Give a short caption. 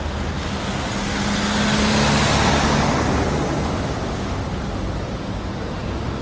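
Street traffic noise: a steady hum of passing road vehicles.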